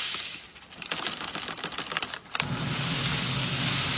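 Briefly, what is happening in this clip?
Dried acorn flour pouring off parchment paper into a glass jar.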